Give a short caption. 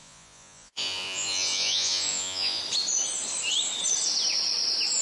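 Birds calling and chirping in three separately edited stretches.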